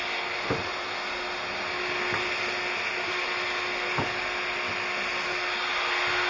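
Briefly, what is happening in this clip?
Handheld electric drill running steadily at one speed, boring into wood.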